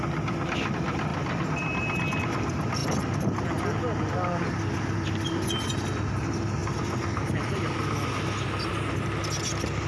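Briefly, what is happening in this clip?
Komatsu PC200 hydraulic excavator's diesel engine running at a steady pitch.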